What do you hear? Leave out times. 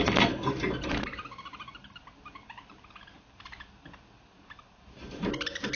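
Budgerigars chattering: fast clicks, squeaks and warbles in bursts.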